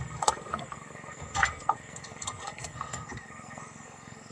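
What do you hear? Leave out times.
A few sharp knocks and thumps on a wooden boat's planked deck.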